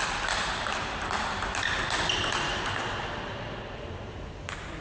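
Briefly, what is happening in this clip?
Table tennis rally.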